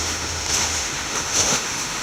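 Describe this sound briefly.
Small snow-melt brook babbling over rocks and gravel.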